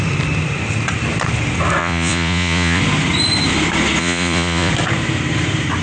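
A dog mouthing and knocking a plastic bottle about on a tiled floor: scattered clicks and knocks, the sharpest about a second in, over a steady low hum.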